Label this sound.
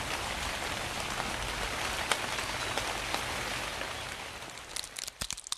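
rain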